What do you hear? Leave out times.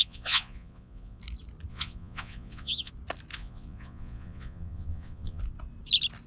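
Eurasian tree sparrows pecking and cracking seed in a wooden feeder tray close to the microphone: a scatter of sharp little pecks and crunches, with a few short chirps.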